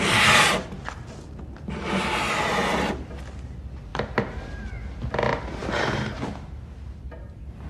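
A pencil scratching across a paper map as a border line is drawn: a short loud stroke, then a longer one about two seconds in, followed by a few faint scrapes of the paper.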